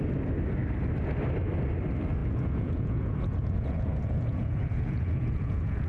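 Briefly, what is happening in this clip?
Airbus A350 airliner's Rolls-Royce Trent XWB jet engines running, a steady low rumble.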